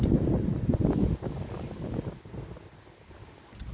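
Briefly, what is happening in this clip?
Wind buffeting the microphone.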